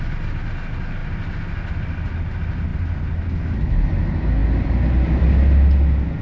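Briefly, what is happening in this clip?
Scania L113CRL city bus heard from inside the cabin while driving.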